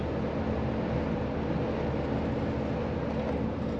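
Steady road and engine noise inside a moving van's cabin: an even rumble with a faint, steady low hum.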